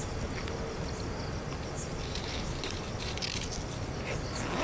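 A leather handbag being opened and rummaged through: soft rustles and a few small clicks over a steady low background hiss.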